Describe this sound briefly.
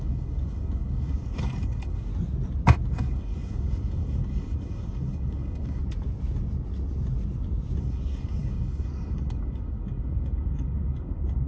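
Steady low rumble inside a car stopped at a traffic light, with a couple of short clicks.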